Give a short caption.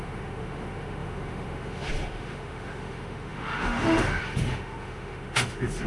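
Diesel railcar idling at a standstill, a steady low hum in the cab.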